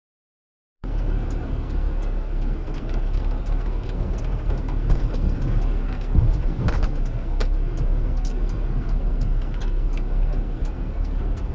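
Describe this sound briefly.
Steady low rumble inside a Honda Odyssey minivan driving slowly through a flooded street.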